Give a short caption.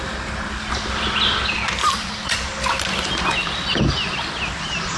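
Steady wash of river current around a drifting kayak.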